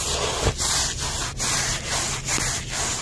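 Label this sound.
paintbrush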